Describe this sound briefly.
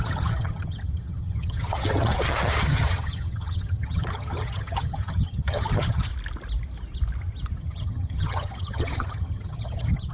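Shallow water splashing and trickling.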